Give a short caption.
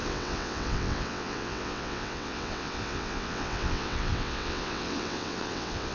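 Black Sea surf breaking on a sandy beach: a steady wash of large waves.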